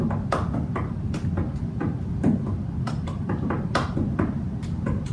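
A child clapping her hands in a steady beat, about two claps a second, over a low room hum.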